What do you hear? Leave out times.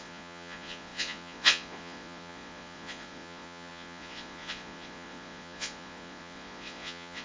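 Scattered faint clicks and ticks of small metal RC differential parts and a hand tool being handled.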